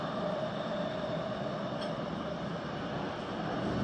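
Busan Metro Line 3 train running through a tunnel: a steady rumble of wheels and running gear on the track, with a faint steady hum.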